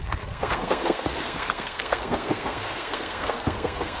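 Water splashing and churning in irregular bursts from a swimmer's freestyle arm strokes and kick in a pool lane.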